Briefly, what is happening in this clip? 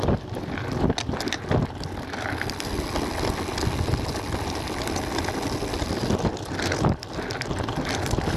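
Mountain bike riding down a rocky, gravelly trail, heard from a camera on the bike or rider: a steady rush of wind on the microphone with tyres on loose stones and frequent knocks and rattles from the bike over the bumps.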